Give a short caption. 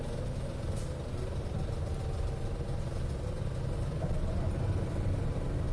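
Cabin noise of a 2018 Gillig Low Floor 29-foot CNG transit bus, its engine running with a steady low rumble.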